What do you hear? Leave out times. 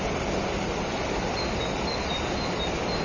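Shallow river water running steadily over a stony riffle, an even rushing hiss. Faint high chirps come and go in short runs over it.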